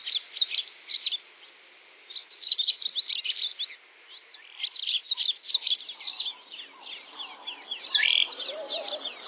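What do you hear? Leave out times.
Small songbirds chirping and twittering: a few short bursts of rapid twittering.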